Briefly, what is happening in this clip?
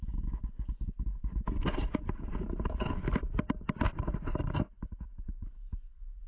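Rustling and clattering noise over a steady low rumble, like a phone being handled and knocked about.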